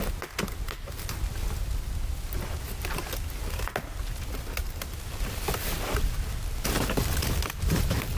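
Birch bark being handled and peeled from a felled birch log: a few sharp cracks of the stiff bark, with crinkling and rustling that thicken near the end.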